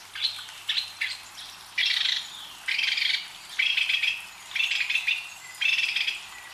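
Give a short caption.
Songbirds singing.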